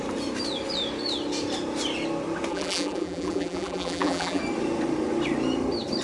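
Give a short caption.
Small birds chirping: short, quickly falling chirps repeated in little runs, over a steady low hum of background noise.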